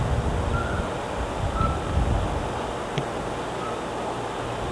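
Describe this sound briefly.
A dog barking a few short times, faintly.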